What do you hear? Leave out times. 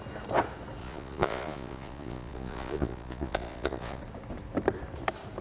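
A K-Source snap-on plastic towing mirror shell knocking, clicking and scraping against the factory mirror housing as it is worked around into place: a scatter of sharp, irregular taps over low rustling.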